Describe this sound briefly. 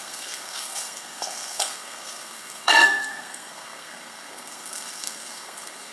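Kitchen handling sounds: dishes and utensils knocking and clinking now and then, one clink ringing briefly, with two stretches of a hissing, rushing noise like running water or food hitting a hot pan.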